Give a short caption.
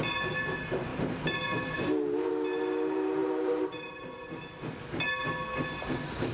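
Steam locomotive #40, a 2-8-0 Consolidation, blowing its chime steam whistle in the grade-crossing signal (long, long, short, long) over the steady ringing of its bell, with the low rumble of the moving train.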